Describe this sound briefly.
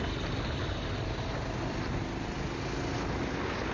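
Onboard sound of a racing kart's engine at full race pace, its pitch rising and falling as it accelerates and lifts through the corners, with wind buffeting the microphone.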